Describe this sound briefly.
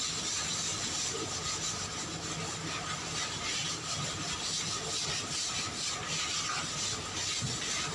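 Marker pen writing on a whiteboard: faint, irregular scratchy strokes and rubs as the words are written out.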